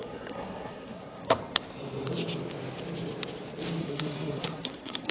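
Paper raffle ticket being unfolded by hand: a scatter of sharp crinkles and clicks, with a louder snap about a second in and quicker crinkling near the end.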